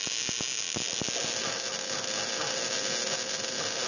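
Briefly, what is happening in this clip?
MIG/MAG welding arc, a steady crackling hiss.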